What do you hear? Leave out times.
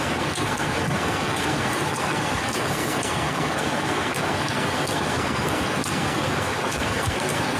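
Scattered small clicks and smacks of eating with the hands, chewing a curry-soaked chicken piece, over a steady background hiss.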